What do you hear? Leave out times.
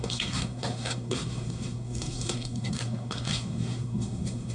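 A sheet of planner stickers being handled on paper pages.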